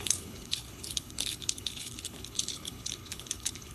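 Shell of a hard-boiled farm egg being peeled with a spoon: quiet, irregular crackling and crunching as the spoon works between egg and shell and pieces of shell break away.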